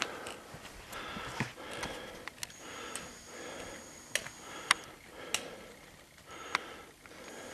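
A hiker breathing hard in a steady rhythm of about one breath a second while climbing a trail, with sharp clicks of footsteps and taps on the rocky path.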